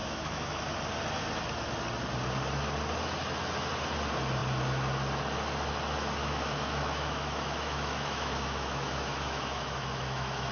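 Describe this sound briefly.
Deutz-Fahr Agrotron tractors' diesel engines running hard under load as they tow a tractor and slurry tanker stuck in soft ground.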